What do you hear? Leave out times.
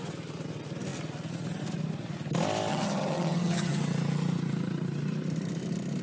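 Motocross bike's engine running at idle.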